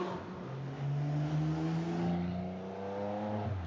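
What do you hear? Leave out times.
Ferrari supercar engines accelerating hard, one car after another. The pitch climbs steeply through the revs and drops back at each gear change, several times over.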